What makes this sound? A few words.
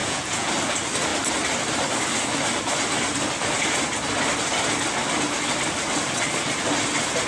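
hiss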